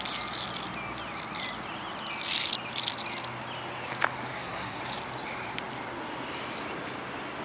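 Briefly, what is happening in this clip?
Steady outdoor background noise in an open field.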